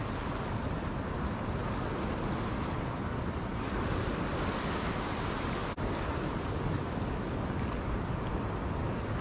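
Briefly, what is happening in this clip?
Ocean surf washing and breaking around a wader's legs.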